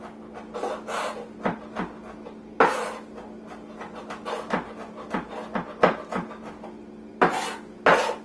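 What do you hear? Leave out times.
Kitchen knife chopping fresh garlic cloves on a cutting board: irregular sharp taps in short clusters with pauses between. A steady low hum runs underneath.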